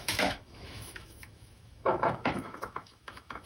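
A few short knocks and scrapes of handling: a crankbait on its holding stick being set down into a wooden block stand. There is a cluster right at the start and a louder one about one and a half seconds in, then a few lighter clicks.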